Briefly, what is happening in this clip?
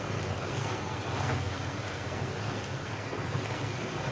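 Silicone spatula stirring bread cubes through a masala mixture in a nonstick pan: soft scraping and shuffling.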